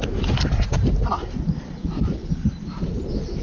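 Wet mud squelching and sucking in a series of short, irregular strokes as a sheep stuck in a tidal mudflat is pulled free by hand, over a low rumble.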